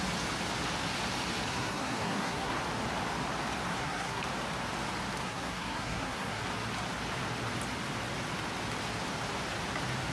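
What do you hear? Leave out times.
Heavy rain pelting a car's roof and windshield, heard from inside the car: a steady hiss with a few sharper drop hits.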